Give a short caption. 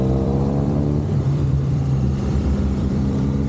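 BMW R1200 GSA's boxer-twin engine under way.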